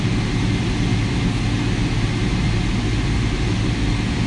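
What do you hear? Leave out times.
Steady low rumble and hum inside a Boeing 787 Dreamliner cabin with the engines running during taxi.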